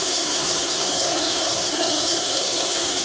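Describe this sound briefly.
Cook's AC-36 bandsaw mill running steadily, its engine and band blade going with a strong high hiss as the saw head travels along a cant.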